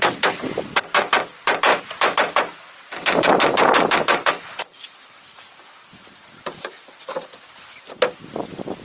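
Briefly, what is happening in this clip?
Hammer driving nails into wooden wall cladding boards.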